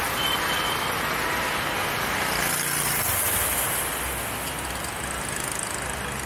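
Street traffic: a steady wash of road noise, with a vehicle passing close about two and a half seconds in, its rumble and hiss swelling and then fading.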